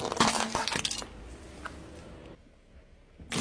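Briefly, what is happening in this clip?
Car tyre crushing objects on asphalt, three in turn.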